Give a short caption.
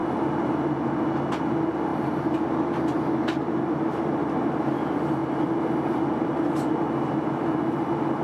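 Steady cabin noise of a Boeing 737-800 in flight: the CFM56-7B engines and the airflow along the fuselage make an even roar with a low hum, and a few faint clicks sound through it.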